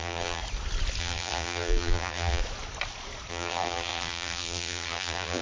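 A long-handled dip net dragged and scooped through shallow muddy water, sloshing and splashing, with a few sharp clicks along the way.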